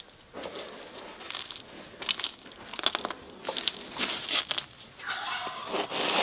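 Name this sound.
bread crust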